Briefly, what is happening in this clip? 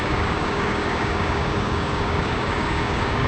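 Motor vehicle and road noise.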